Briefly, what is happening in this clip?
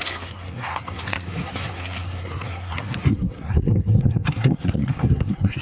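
Wind and sea around a small outrigger fishing boat at sea.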